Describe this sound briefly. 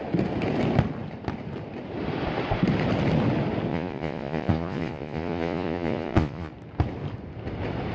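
Aerial fireworks display.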